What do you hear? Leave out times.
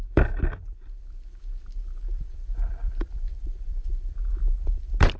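Underwater rumble and knocks from a camera mounted on a rubber-band speargun.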